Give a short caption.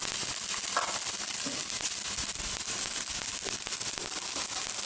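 Fried rice with mixed vegetables and a raw egg sizzling in hot oil in a nonstick pan.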